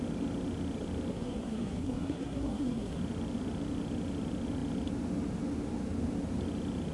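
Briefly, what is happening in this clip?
Steady low hum and rumble of background noise.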